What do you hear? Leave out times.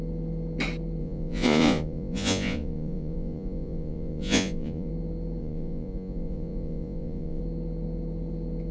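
Short knocks and clinks of stainless steel plates and bowls being handled, a cluster of them early and a couple more later, over a steady low hum.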